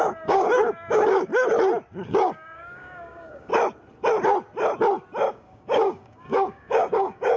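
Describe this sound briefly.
Several basset hounds alarm-barking at a strange figure.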